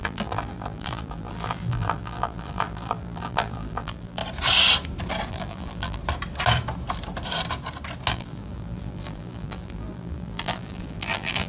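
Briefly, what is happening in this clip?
Irregular clicks, taps and light rattles of the plastic housing and small parts of a Philips portable CD player radio being handled and worked with a screwdriver during disassembly.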